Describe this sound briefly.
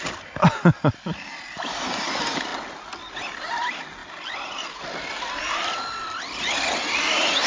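Radio-controlled cars racing on an asphalt pumptrack, their motors whining up and down in pitch as they speed up and slow down, with tyre noise.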